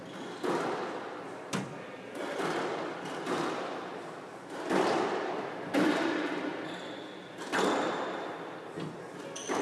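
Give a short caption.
Squash rally.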